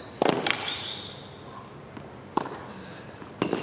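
Tennis ball struck by racket during a point: a sharp pop about half a second in and another about two and a half seconds in, with the court otherwise quiet between them.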